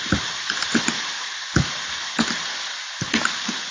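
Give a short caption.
Computer keyboard typing: irregular key clicks, sometimes singly and sometimes in quick runs of two or three, over a steady background hiss.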